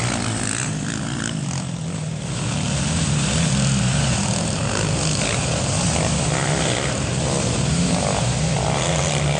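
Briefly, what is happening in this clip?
Several racing quad bike (ATV) engines revving hard and dropping off as the riders work the throttles around the dirt track. The engine noise swells and fades, with a few brief lulls.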